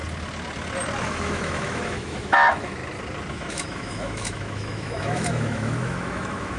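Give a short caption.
Road traffic running past.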